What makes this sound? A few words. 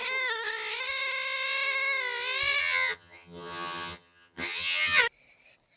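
child's voice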